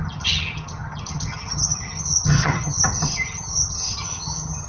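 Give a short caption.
Small birds perched on a pipe on the outside wall chirping and twittering.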